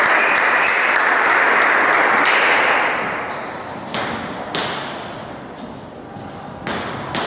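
Table tennis ball bouncing: sharp pings in two pairs, each about half a second apart. Before them, in the first three seconds, a louder stretch of hall noise with many quick clicks fades out.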